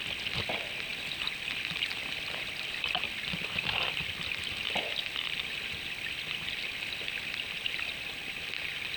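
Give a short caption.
River water flowing over a rocky bed, heard underwater.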